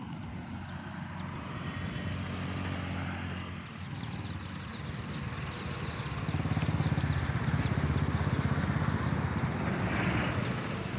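Road traffic passing, with steady engine and tyre noise that grows louder as a vehicle goes by about six and a half seconds in. Over it, many chicks peep in quick, high, falling chirps through the middle.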